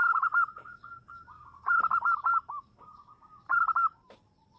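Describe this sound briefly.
Zebra dove (perkutut) calling: a series of short rolling, purring coos.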